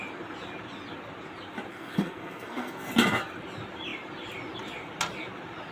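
Small birds chirping in short, repeated notes. A few sharp knocks of a metal spatula against a steel wok as curry is served, the loudest about halfway through.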